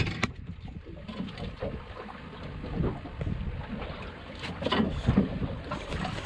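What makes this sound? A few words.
wind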